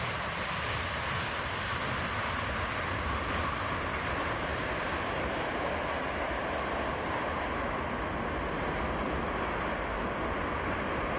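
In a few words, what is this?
jet airliner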